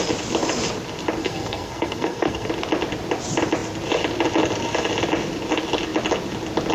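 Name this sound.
clicks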